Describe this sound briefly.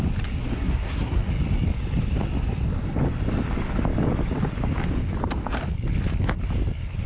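Mountain bike riding fast down a dirt forest singletrack: wind buffeting the action-camera microphone over the knobbly tyres rumbling on the dirt, with frequent knocks and rattles from the bike over roots and bumps.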